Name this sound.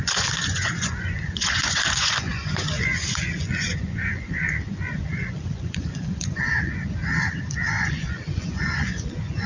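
footsteps, bird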